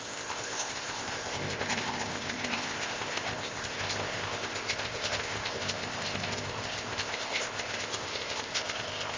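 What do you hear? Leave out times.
HO-scale model train rolling along the layout track: light, irregular clicking of the wheels over the rail joints with a thin rolling hiss.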